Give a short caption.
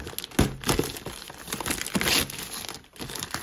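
Cardboard booster boxes being handled: crinkling and rustling.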